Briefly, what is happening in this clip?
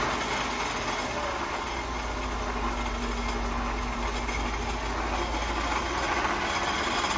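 A classic Mercedes V8 engine being started: a short burst of cranking.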